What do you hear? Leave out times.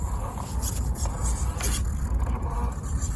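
RC crawler creeping down a crumbling sand gully: scattered small scrapes and clicks of tyres and chassis on sand, over an uneven low rumble of wind on the microphone.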